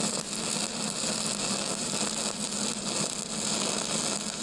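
Electric welding arc burning: a steady crackling hiss, full of small pops.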